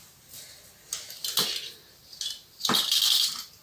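A folding tripod light stand being handled and its legs opened: a few separate clicks and knocks, then a louder clatter of rattling about three seconds in.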